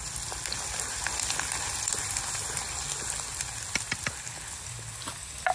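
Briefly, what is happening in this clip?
Onions frying in a small pan over an open wood fire, with the fire crackling and popping in scattered sharp clicks.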